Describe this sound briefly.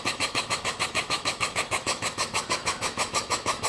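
1:12 scale live steam engine running under load, driving a belt-driven generator.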